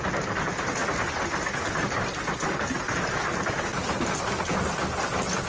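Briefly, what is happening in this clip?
Steady rain falling on hard paved ground.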